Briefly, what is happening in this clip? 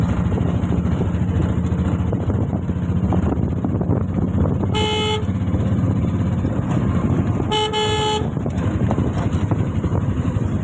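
Road traffic with a motor vehicle engine running under steady road noise.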